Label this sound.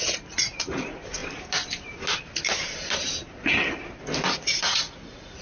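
cutlery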